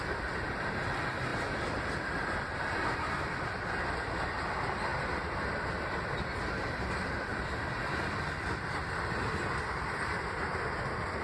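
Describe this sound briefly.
Freight cars of a passing Norfolk Southern freight train rolling by: a steady rumble and rush of steel wheels on rail with some clickety-clack.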